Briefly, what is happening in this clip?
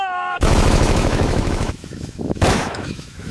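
A short cry.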